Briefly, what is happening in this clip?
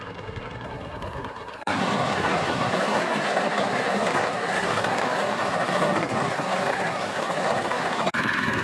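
Single-cylinder diesel engines of two-wheel power tillers (Kubota RT120) running steadily as they pull trailers loaded with rice sacks through stubble.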